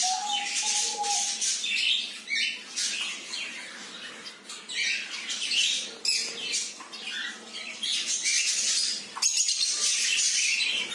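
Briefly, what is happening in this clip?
Cockatiel squawking in repeated harsh bursts, with a few short whistled notes mixed in.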